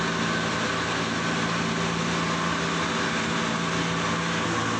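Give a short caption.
Electric motor-driven flour mill (atta chakki) running steadily while grinding grain, giving a loud, even hum and whir with no change.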